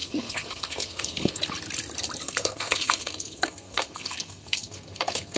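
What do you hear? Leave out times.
Milk squirting from a cow's teats into a plastic bucket as the cow is milked by hand.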